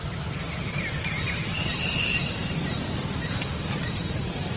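Outdoor woodland ambience: a steady high buzz that swells and dips every second or two over a low rumble, with a single sharp click about a second in.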